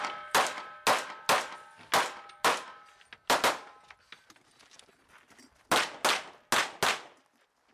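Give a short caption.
Rapid gunfire from a shooter running a practical-shooting stage: about three dozen shots in fast strings of several shots each, with short pauses between strings. Steel targets ring with a metallic clang after some of the hits.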